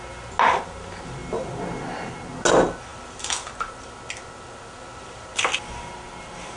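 An egg knocked sharply against the rim of a ceramic mixing bowl, twice, and cracked open, with small clicks as the shell comes apart. A lighter knock follows near the end as the shell is set down on a cutting board.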